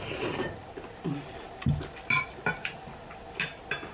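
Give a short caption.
Metal spoon clicking and scraping against ceramic bowls during a meal.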